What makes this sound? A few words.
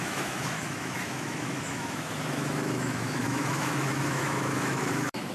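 motorbike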